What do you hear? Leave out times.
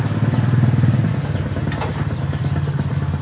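Metal hand tools clinking as a wrench works the bolt of a motorcycle's rear shock absorber mounting: a few single clinks.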